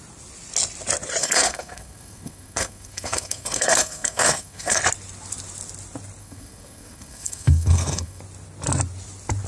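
Small metal compressor parts clinking and a thin plastic tub crinkling as the parts are handled and set into it: irregular clicks and rustles, loudest about one and a half seconds in and again about four seconds in.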